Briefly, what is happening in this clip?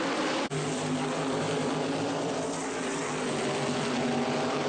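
Modified race cars' V8 engines running hard in a pack around a short oval, their pitch rising and falling as cars pass. The sound jumps abruptly a few times.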